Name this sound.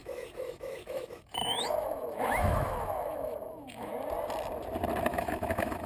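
RC airplane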